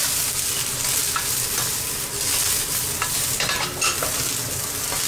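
Curry leaves frying in hot oil in a wok over a steady sizzle, stirred with a metal ladle that clicks and scrapes against the pan now and then.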